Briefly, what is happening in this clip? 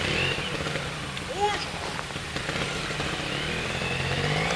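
Trials motorcycle engine running at low revs, the throttle opened and closed in short blips so the engine note keeps rising and falling, with sharp cracks and clatter mixed in as the bike works over rocks and roots.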